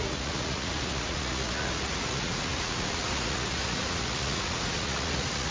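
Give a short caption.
Waterfall rushing steadily as the stream pours through the gap under a natural rock bridge.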